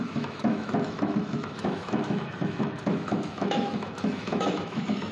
Morskoy Avenue, Lisiy Nos Village, Saint-Petersburg, Russia - Orthodox Xmas noise perfomance
Abandoned military building
Xmas party
Санкт-Петербург, Северо-Западный федеральный округ, Россия, 6 January